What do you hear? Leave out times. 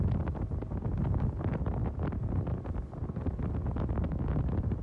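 Motorboat running under way, with heavy wind buffeting on the microphone.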